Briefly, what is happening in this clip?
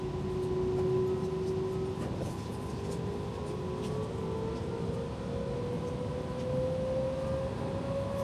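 Electric train running on the rails, heard from the driver's cab: a steady wheel-and-track rumble with a motor whine that slowly rises in pitch as the train gathers speed.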